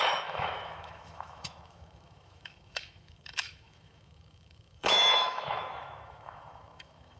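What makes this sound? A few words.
pistol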